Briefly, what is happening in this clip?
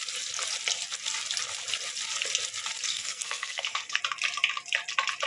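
A silicone spatula stirring and scraping sauce in a nonstick pan, in short separate strokes.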